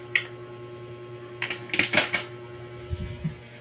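A new one-peso coin going into an Allan universal anti-hook coin slot: a click as it is inserted, then a cluster of clicks and a metallic rattle about two seconds in as it runs through the acceptor and is taken. This plays over a steady low electrical hum.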